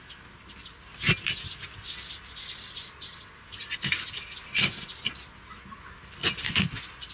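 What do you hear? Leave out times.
Steel ruler and square being set down and shifted on a wooden board.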